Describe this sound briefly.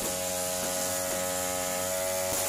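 Motorcycle engines revving hard in rising and falling sweeps.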